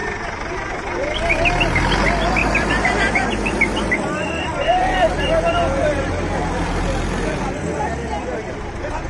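A heavy vehicle engine running steadily under crowd chatter and shouting. The low drone comes in about one and a half seconds in and stops about seven and a half seconds in.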